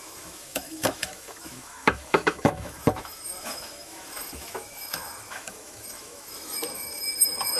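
Metal clicks and knocks as a screwdriver works at the shaft seal of a dismantled monoblock water pump, with a close cluster of sharp knocks about two to three seconds in and scattered clicks near the end.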